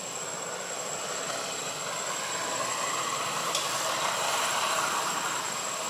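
Steady outdoor background ambience: an even hiss with a thin high steady tone, swelling a little in the middle, and a single faint click about three and a half seconds in.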